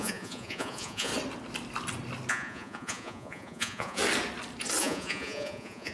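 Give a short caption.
Close-up eating sounds: biting and tearing soft stewed lamb off the bone and chewing it wetly, in irregular bursts of short, sharp, wet noises.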